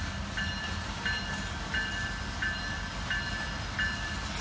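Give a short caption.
Approaching Norfolk Southern diesel locomotive, a steady low rumble, sounding its multi-chime air horn in two long blasts.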